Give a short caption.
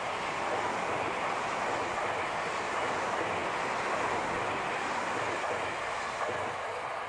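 Tobu 50000 series electric train passing at close range, its wheels and running gear making steady running noise on the rails.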